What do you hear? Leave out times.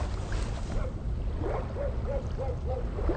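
Wind rumbling on the microphone over small waves lapping at the shore, with faint short chirping sounds in a few quick runs.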